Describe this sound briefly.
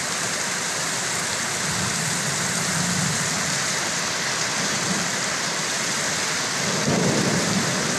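Heavy rain pouring steadily onto pavement during a thunderstorm.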